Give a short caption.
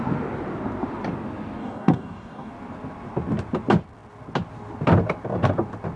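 Plastic car door trim being pried loose.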